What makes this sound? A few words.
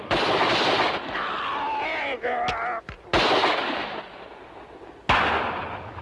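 gunshot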